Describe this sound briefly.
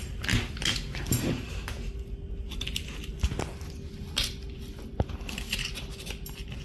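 Boning knife cutting and scraping around the leg bone and tendons of a raw lamb leg: short, irregular scrapes and clicks of the blade on bone and sinew as it is worked around the joint.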